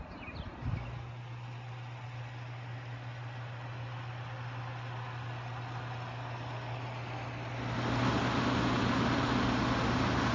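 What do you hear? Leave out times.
Cool Attic CX1500UPS gable-mount attic fan running: a steady electric motor hum with a rush of moving air.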